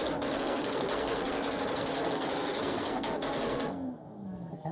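Toyota Supra exhaust firing off rapid machine-gun-like bangs, the engine held on a rev limiter so that unburnt fuel goes off in the exhaust. About three and a half seconds in, the bangs stop for about a second while a tone falls and rises, then they start again.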